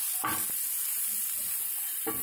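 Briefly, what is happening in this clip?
Chopped onions, green chillies and curry leaves sizzling in oil in a frying pan.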